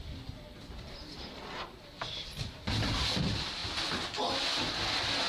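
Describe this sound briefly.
A large plastic crate being pushed and dragged across the floor.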